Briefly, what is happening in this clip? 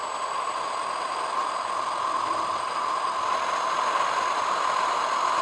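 A car driving along a paved road.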